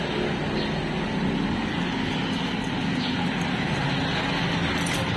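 Steady low background noise, like distant traffic, with one faint click about five seconds in.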